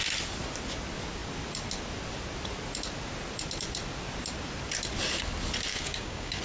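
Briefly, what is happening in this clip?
Computer keyboard typing in several short bursts, mixed with mouse clicks, all fairly quiet.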